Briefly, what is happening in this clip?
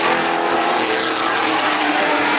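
Several sportsman stock car engines racing on an oval track. Their notes overlap and rise and fall in pitch again and again as the cars come past.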